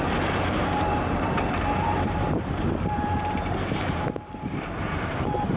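Wind buffeting the microphone over a low, steady engine drone from the harbour tug and ship, with a few faint short high tones and a couple of sharp knocks.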